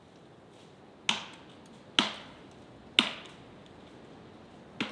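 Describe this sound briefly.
Four sharp knocks of wood being struck, irregularly spaced, each with a short echo among the trees.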